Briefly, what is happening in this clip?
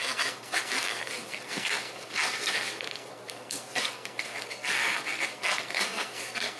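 Inflated latex twisting balloons being handled, twisted and tied together, rubber rubbing and squeaking in irregular bursts.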